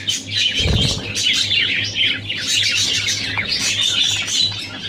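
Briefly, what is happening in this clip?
Male budgerigars chattering and warbling without a break, a fast jumble of squeaky notes and clicks.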